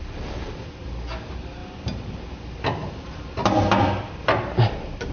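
Steel mounting handle of a B&W underbed gooseneck hitch being slid over a pickup's frame rail: a few light metallic clicks and knocks, spaced out, over a steady low hum, louder about two-thirds of the way through.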